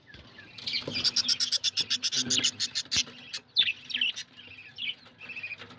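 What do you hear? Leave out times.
Budgerigars chirping.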